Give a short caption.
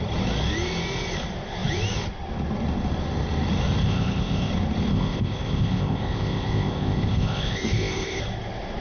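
Redcat RDS RC drift car's electric motor and drivetrain whining close to an onboard camera, with the pitch gliding up each time it is throttled, several times over.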